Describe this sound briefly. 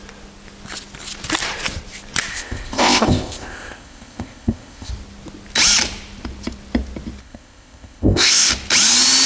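Cordless drill boring a pilot hole through a metal exhaust pipe.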